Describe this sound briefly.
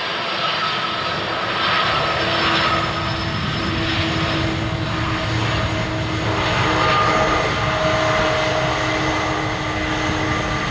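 Boeing 767-300ER twin turbofan engines whining steadily with a low rumble as the airliner rolls along the runway after landing.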